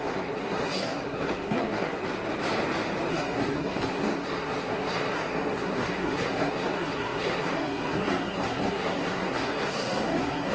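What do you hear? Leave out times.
R160 subway train leaving the station, its cars rolling past on the rails in a loud, steady rumble with many short clicks from the wheels over the track.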